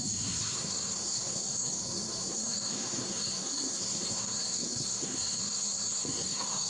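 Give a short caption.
Steady chorus of summer insects: a continuous high-pitched whine over a slightly lower, pulsing trill, with a low hum underneath.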